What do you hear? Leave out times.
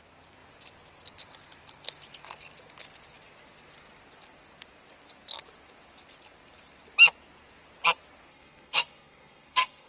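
Domestic grey goose honking in short, sharp calls.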